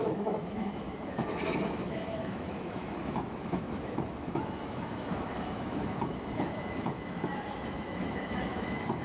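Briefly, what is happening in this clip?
First Capital Connect Class 319 electric train running past on the near track.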